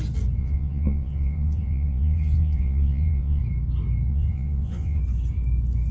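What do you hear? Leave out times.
A chef's knife slicing through a grilled tuna steak and rasping against a bamboo cutting board.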